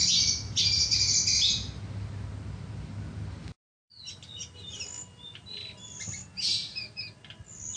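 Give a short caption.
Caged lesser shortwing (cingcoang coklat) singing.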